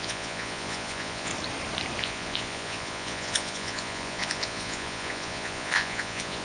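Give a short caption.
A ragdoll cat eating softened, mashed dry cat food from a stainless-steel bowl: a run of small irregular chewing and licking clicks over a faint steady hiss.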